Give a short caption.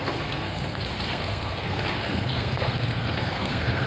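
Steady patter of water trickling and dripping into a cave pool.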